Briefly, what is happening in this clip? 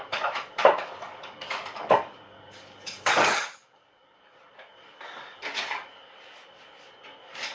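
Dishes and cutlery clinking and clattering as they are handled and put away.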